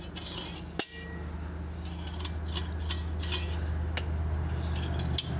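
Light metal clicks and clinks as a steel lawnmower blade is handled against its bent blade adapter, whose lugs won't seat in the blade's holes. One sharp click comes about half a second in and a few fainter ticks follow, over a steady low hum.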